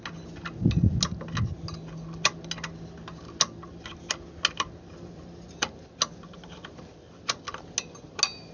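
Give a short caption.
A steel ring spanner on engine bolts, clinking in sharp, irregular metal clicks as it is fitted, turned and repositioned to tighten them.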